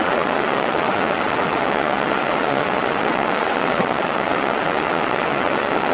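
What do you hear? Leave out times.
Fast river water rushing over rapids, a steady churning rush.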